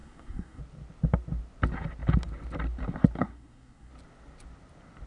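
Mountain bike rolling along a dirt trail, heard from a camera mounted on the bike: a low rumble of tyres on dirt, with a burst of sharp knocks and rattles from about one to three seconds in as the bike jolts over rough ground.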